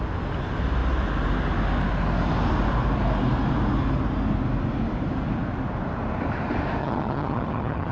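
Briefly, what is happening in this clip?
Highway traffic passing close by: heavy trucks and cars going by one after another, tyre noise and engine drone swelling and fading with each pass.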